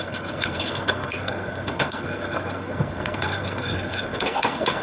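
Small metal spoon stirring sauce in a small ceramic bowl, scraping and clinking against the bowl: scattered sharp clicks at first, then a quick run of about five clinks near the end.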